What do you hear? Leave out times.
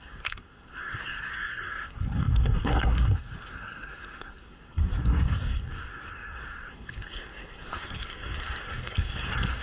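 Water sloshing and splashing against a microphone held right at the waterline beside a sailboat hull.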